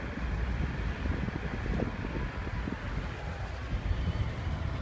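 Wind rushing past the open window of a moving car and buffeting the microphone, over a steady low road rumble.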